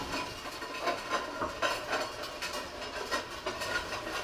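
Loose metal rattling and clanking, with irregular knocks, as an old three-window coupe body on a bare rolling chassis is rolled across a concrete garage floor.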